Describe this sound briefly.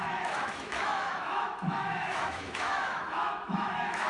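A yosakoi dance team chanting and shouting in unison.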